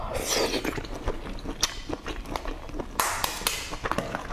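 Close-miked chewing and biting of a hard-boiled egg, full of small wet clicks, with a short crackling stretch about three seconds in as an eggshell is cracked and peeled by hand.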